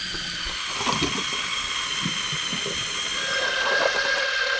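Lego Technic tracked vehicle's electric motor and gear train whining steadily as it drives, with irregular clicking and knocking from the plastic tracks. A second, lower tone joins the whine about three and a half seconds in.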